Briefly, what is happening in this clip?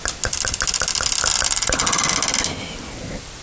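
A comb drawn and tapped across the microphone: sharp clicks of the comb's teeth, sometimes in quick runs, alternating with stretches of scratchy scraping.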